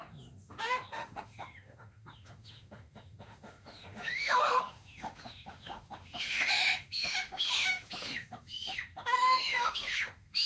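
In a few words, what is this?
chicken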